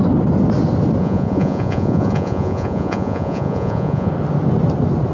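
A steady low outdoor rumble that eases slightly about halfway through, with a few faint ticks.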